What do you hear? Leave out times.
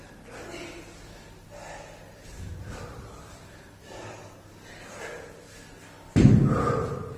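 A person breathing hard, with gasping breaths, while exercising with a kettlebell.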